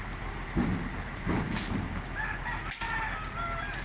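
A rooster crowing in the background, one drawn-out call starting about two and a half seconds in, over a low rumble.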